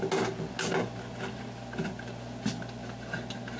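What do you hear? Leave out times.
Light clicks and taps of hands fitting a plastic oil line onto the brass outlet fitting of an automatic lubricator, about eight small irregular ticks, over a steady low hum.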